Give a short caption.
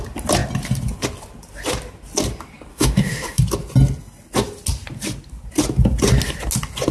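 Fluffy slime being squeezed, kneaded and pulled by hand on a ceramic platter, giving a dense, irregular run of small pops, crackles and squelches.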